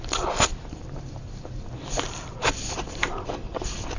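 A person eating: several crunchy bites and chews of fast food, spaced out over a few seconds.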